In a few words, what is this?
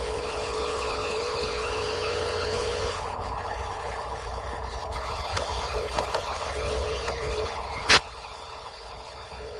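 electric motor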